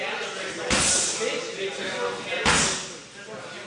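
Two hard strikes landing on handheld Thai pads, about a second and a half apart, each a sharp smack.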